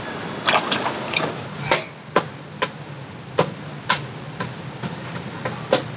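Machete chopping and splitting wood on a log: a string of sharp, separate chops, roughly two a second, starting about half a second in.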